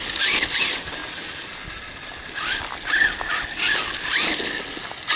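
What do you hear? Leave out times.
Arrma Kraton 6S electric RC monster truck driving over dirt and gravel.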